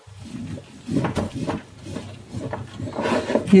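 A knife cutting through a sponge cake: faint, irregular scraping strokes of the blade through the crumb.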